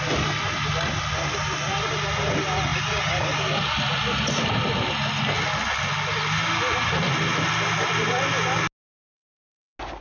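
A large vehicle engine running steadily, with people talking over it; the sound cuts off suddenly about eight and a half seconds in.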